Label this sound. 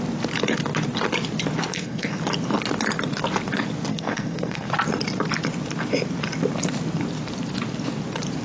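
chewing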